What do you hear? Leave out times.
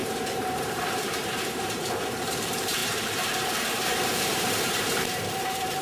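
Industrial wood chipper and its log-feed conveyor running, a loud, steady mechanical din as logs are drawn into the spiked feed rollers.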